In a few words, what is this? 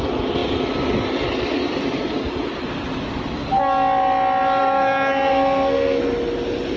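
train horn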